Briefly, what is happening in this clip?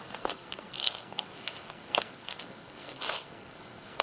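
Adamant work boots treading and grinding on a pile of vegetable peelings on a rubber mat, crushing them with irregular crisp crunches and crackles separated by short pauses.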